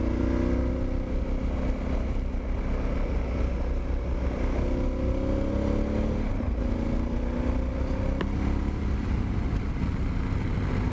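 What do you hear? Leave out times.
Honda Varadero XL1000V's 1000 cc V-twin engine running under way, its pitch climbing and dropping back again and again as the throttle is worked.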